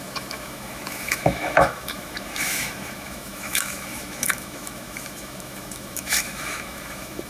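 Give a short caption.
Someone chewing and crunching a mouthful of a powdered-and-chunked starch mixture, with a utensil scraping and clicking in a plastic tub.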